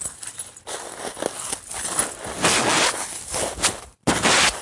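Handling noise close to a phone's microphone: irregular loud rustling and rubbing as the phone is moved about, with a sudden, brief cut to silence about four seconds in.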